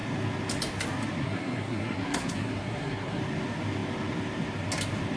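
A steady machine hum, with a few light clicks about half a second in, around two seconds in, and around four and a half seconds in.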